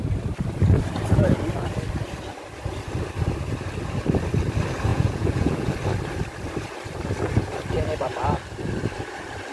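Wind buffeting the microphone in gusts: a loud, uneven low rumble.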